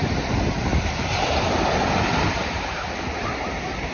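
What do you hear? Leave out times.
Ocean surf breaking and washing up a sandy beach, a steady rushing that swells and eases, with wind buffeting the microphone.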